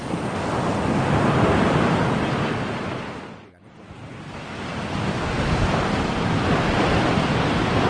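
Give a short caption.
Rushing noise like surf, swelling and fading in slow waves.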